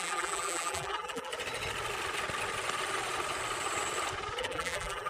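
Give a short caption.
Wood lathe running with a turning tool cutting the spinning wood.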